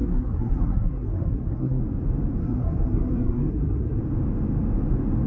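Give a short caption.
A 2016 Aston Martin Vantage GTS's V8 engine running at a steady cruise, heard from inside the cabin, mixed with tyre and road noise.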